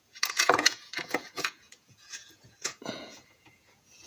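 Handling noise from a camera being moved and repositioned by hand: irregular rubbing, bumps and sharp clicks.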